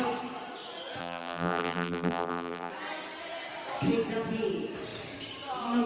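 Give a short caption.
A basketball bouncing on a hard court floor, several separate sharp bounces at uneven intervals, with players and onlookers shouting throughout.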